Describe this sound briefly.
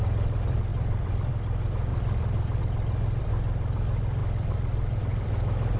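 Cessna 182 Skylane's six-cylinder piston engine and propeller running at low taxi power, heard from inside the cabin as a steady low drone.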